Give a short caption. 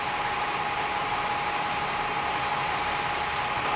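Diesel railcar engines running.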